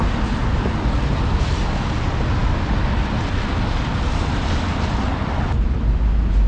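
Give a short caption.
City street traffic.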